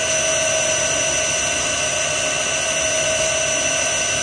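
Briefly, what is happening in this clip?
Woodturning lathe motor running with a steady high whine of several pitches while a miniature brass goblet is sanded on the spinning chuck.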